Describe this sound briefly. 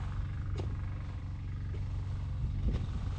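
Mini rotavator's small engine running steadily while tilling the soil, a constant low hum.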